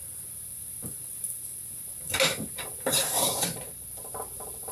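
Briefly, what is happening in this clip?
Kitchen food-prep handling noises: irregular rubbing and scraping strokes with clinks and knocks of dishes and utensils on the counter.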